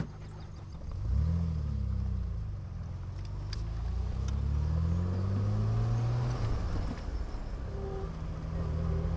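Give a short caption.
Triumph Vitesse 2 Litre's straight-six engine running at low revs.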